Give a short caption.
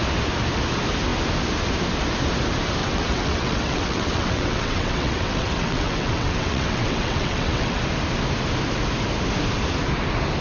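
Rushing water of a gorge stream and waterfall, a steady, loud, unbroken noise.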